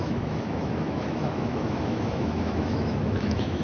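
Urban street ambience at night: a steady low city hum, with a few faint, short, high squeaky chirps now and then.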